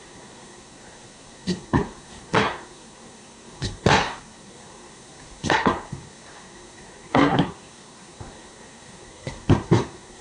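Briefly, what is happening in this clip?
Kitchen knife cutting through raw peeled yam and striking a plastic chopping board.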